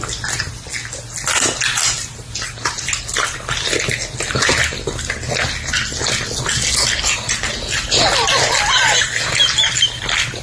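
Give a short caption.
Small dogs crunching and chewing treats: a scatter of short, irregular crunches and clicks.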